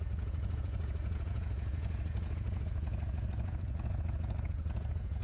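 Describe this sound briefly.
A 1986 Harley-Davidson FXRP's Evolution V-twin idling steadily and loudly while parked.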